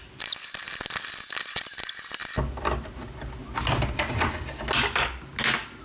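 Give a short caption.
Irregular light clicks and taps of small steel screws and a precision screwdriver against the plastic chassis of a robot vacuum as its front screws are taken out and set down.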